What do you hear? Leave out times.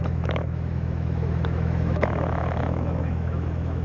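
A steady low machinery hum made of several deep, even tones.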